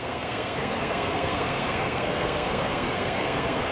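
Steady low rumble of background noise, with faint short high chirps repeating about twice a second from about two seconds in.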